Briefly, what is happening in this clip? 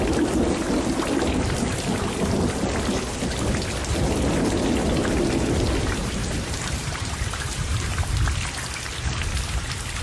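Steady rain falling, with thunder rumbling.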